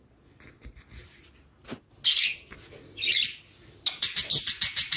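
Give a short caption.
Budgerigar warbling and chattering in bursts of rapid, scratchy chirps.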